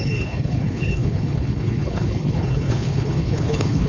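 Steady low outdoor background rumble of a busy open square, with distant traffic, and a few faint ticks near the end.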